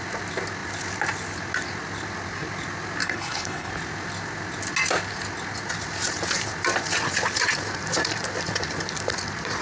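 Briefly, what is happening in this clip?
A wooden spatula knocking and scraping against a cooking pan as thick sabudana kheer is stirred: a few sharp clicks spread apart.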